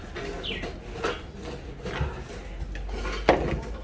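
Scattered light knocks and clatter, the loudest a sharp knock about three and a half seconds in. A bird gives a short, high call falling in pitch, once near the start and again at the end.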